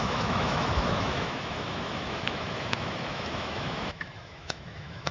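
Steady rush of running water, which cuts off abruptly about four seconds in, leaving a quieter background with a few sharp ticks.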